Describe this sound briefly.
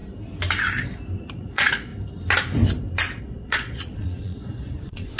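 A metal spoon clinking and tapping against small bowls as paste and yogurt are spooned out, a series of sharp, irregular clicks.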